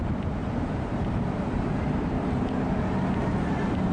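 Steady low rumble of open-air noise on a docked cruise ship's upper deck, with a faint steady hum joining about three seconds in.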